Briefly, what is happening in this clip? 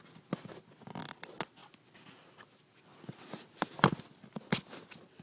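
Fingers picking and peeling at the plastic wrap and seal strip on a Blu-ray case: irregular sharp clicks and crinkles with short scraping tears.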